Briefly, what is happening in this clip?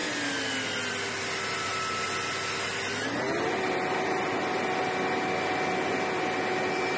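Coach drivetrain running under the floor, its engine revved up and down several times with a whine that rises and falls with the revs.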